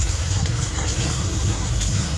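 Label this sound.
monkey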